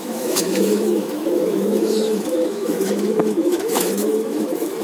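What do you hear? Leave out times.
Several white domestic pigeons cooing over and over, steadily throughout, with a few short bursts of wing flapping.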